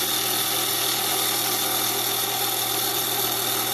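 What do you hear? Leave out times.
Lapidary trim saw running steadily, its diamond blade grinding through an agate held against it in the coolant. There is a constant motor hum under the cutting noise.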